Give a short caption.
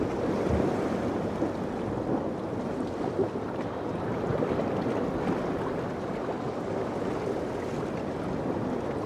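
Surf washing and breaking, with wind buffeting the microphone.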